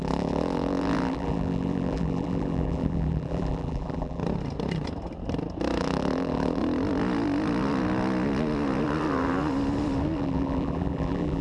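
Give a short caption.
Kawasaki KX450F motocross bike's single-cylinder four-stroke engine under hard riding, its pitch rising and falling again and again as the throttle is opened and shifted through.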